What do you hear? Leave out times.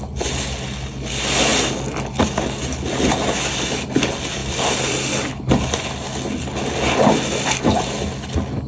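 A dish sponge loaded with dish soap being squeezed and worked, the suds crackling and squishing in swelling waves with scattered sharp ticks.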